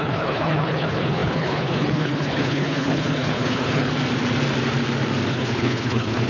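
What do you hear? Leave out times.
Massed piston-engined warbirds of the Balbo formation flying past together.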